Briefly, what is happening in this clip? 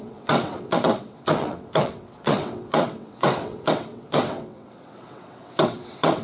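A hand hammer striking the steel rear body panels of a unibody car while a porta-power hydraulic ram pushes on the structure.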